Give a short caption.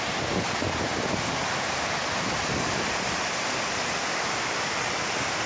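Steady rush of water from a large waterfall and the rapids below it.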